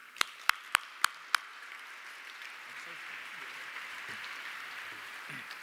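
Audience applauding in an echoey hall, opening with six sharp claps close to the podium microphone in the first second and a half. The applause holds steady and then fades out near the end.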